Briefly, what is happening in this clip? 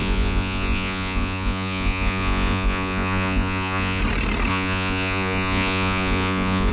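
Diesel engines of heavy earthmoving machinery, a crawler excavator and bulldozer, running steadily with a continuous low hum.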